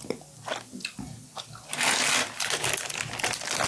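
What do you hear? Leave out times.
Eating sounds: slurping and chewing spicy instant noodles, with scattered wet clicks.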